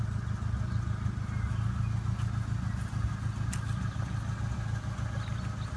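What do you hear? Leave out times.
A 1961 Ford Anglia van's fast-road 2-litre Ford Zetec four-cylinder engine idling steadily.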